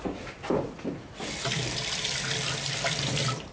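A few light knocks, then a kitchen tap runs water into the sink for about two seconds and is turned off just before the end.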